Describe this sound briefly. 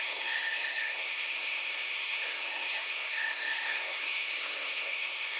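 CNC router spindle cutting a carving into wood, a steady high-pitched running noise with a thin whistling tone that cuts in and out as the machine moves.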